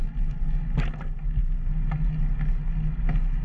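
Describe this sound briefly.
Loud, steady wind rush and rolling rumble from riding along a paved path, with occasional sharp clicks and rattles.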